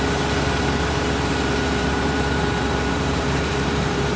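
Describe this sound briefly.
Kubota ER448 combine harvester's diesel engine and machinery running steadily at a constant speed, with a few steady whining tones over the engine note.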